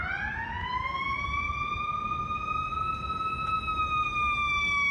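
Fire truck siren wailing: the pitch sweeps up quickly at the start, holds, then slowly falls, growing louder toward the end as the truck passes close. A steady low rumble of the truck and road traffic lies underneath.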